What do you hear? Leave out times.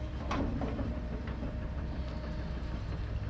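John Deere 470G track excavator's diesel engine working under load while the bucket digs into dirt.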